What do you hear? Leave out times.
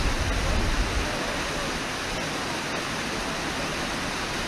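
Steady rush of a river waterfall and its white-water rapids: an even wash of noise.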